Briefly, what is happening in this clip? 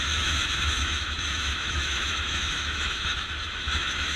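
Motorcycle on the move.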